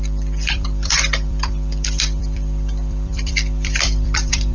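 Tarot cards being handled and laid down on a table: scattered light clicks and soft snaps of card stock, some in quick little clusters, over a faint steady hum.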